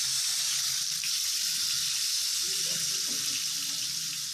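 Water from a shower hose running into a Daewoo Matiz radiator's inlet pipe and spilling into a bathtub, a steady hiss that fades near the end: the radiator being flushed.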